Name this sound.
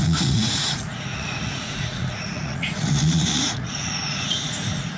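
dog breathing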